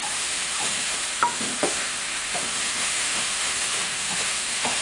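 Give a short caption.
Rice noodles and bok choy sizzling in a hot nonstick wok, with a steady hiss. They are being stir-fried with a wooden spatula that knocks against the pan now and then, frying the noodles to crisp them.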